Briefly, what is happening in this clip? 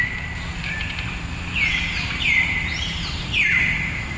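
Bird calls.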